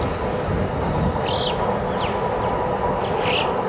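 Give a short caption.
Pilatus Railway electric rack railcar climbing the steep cog track: a steady running noise with a held humming tone, growing louder as it approaches.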